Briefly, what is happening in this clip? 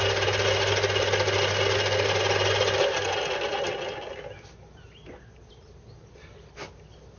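Small bench lathe running with a faceplate-mounted crank lever, a boring tool taking a light cut to bring its bore up to size.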